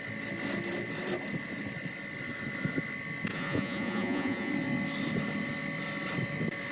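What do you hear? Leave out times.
A wood lathe spinning a spindle while a hand turning tool cuts into it: scraping, chattering wood cutting over the lathe's steady high whine.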